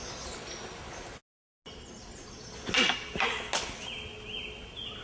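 Two-handed swords clashing in sparring: three sharp clacks in quick succession about three seconds in.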